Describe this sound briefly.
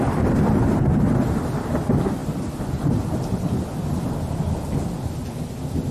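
Thunder.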